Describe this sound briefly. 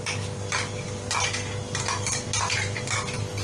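Spoon scraping and tapping wet ground paste out of an upturned mixer-grinder jar into a glass bowl.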